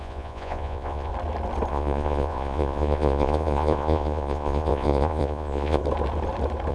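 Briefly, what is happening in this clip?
Bicycle rolling steadily along a gravel trail: a continuous tyre-on-gravel rumble with scattered small clicks, under a heavy low wind rumble on the camera's microphone.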